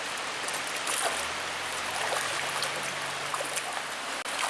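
Shallow creek water running over rocks: a steady rushing noise, with a few faint short taps on top of it.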